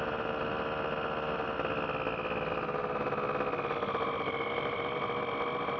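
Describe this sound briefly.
Ultralight aircraft engine and propeller running steadily at power.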